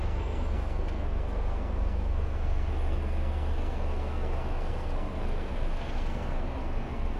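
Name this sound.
traffic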